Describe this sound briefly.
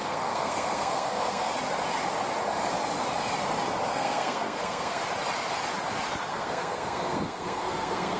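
Coaches of a Rajdhani express train rushing past a station platform at speed: a steady rush and rattle of wheels running over the rails.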